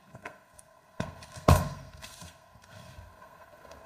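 An RC monster truck chassis being turned over and set down on a table: a knock a little past a second in, then a louder thud of the chassis landing half a second later, followed by faint handling clatter.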